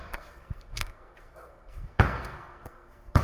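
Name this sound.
basketball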